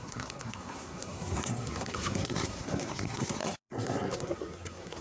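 Choppy lake water sloshing and splashing close to the microphone, with wind rumbling on the mic and many small splashes as the water is worked. The sound drops out for a moment just before three and a half seconds in, then the water noise carries on a little quieter.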